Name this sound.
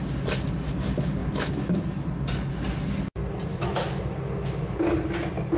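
mixing bowl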